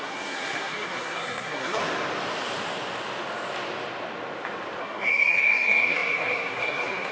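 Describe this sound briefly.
Steady rink noise of skates scraping on ice.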